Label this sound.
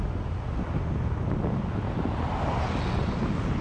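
motorbike wind noise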